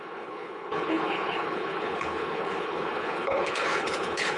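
Boiled chickpeas and their cooking water poured from a pressure cooker into a hot kadai, with the liquid in the pan giving a steady noise from about half a second in. Then a spatula knocks loudly against the pan once and clatters and scrapes as the chickpea curry is stirred.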